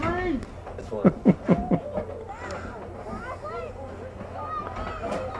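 Girls shouting and hollering, several high voices overlapping, with a run of short loud yells about one and a half seconds in.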